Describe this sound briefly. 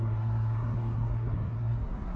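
Mercedes-Benz Brabus CLS heard from inside the cabin while cruising: steady tyre and road noise with a low engine hum that swells and eases several times.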